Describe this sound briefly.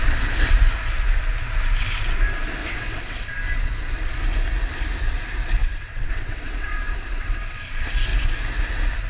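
Skis scraping and hissing over hard-packed snow at speed, with wind buffeting the microphone as a steady low rumble.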